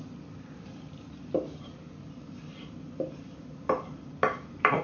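Wooden spoon knocking and scraping against a mixing bowl as oat mixture is scraped out into a baking tray: a few separate short knocks, coming closer together in the last second or so.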